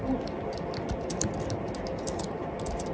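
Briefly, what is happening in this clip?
Fingers typing on a slim, low-profile computer keyboard: a faint, irregular run of soft key clicks.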